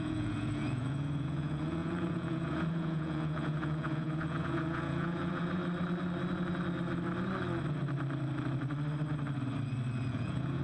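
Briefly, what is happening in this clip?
TBS Discovery quadcopter's electric motors and propellers running in flight, heard from its onboard camera, a whine whose pitch wavers up and down as the throttle changes, with one of the propellers damaged.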